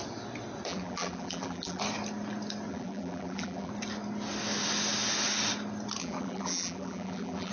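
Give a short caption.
Close-up eating sounds: wet squishing and chewing, with sharp clicks of a spoon against the rice pot and the bowl.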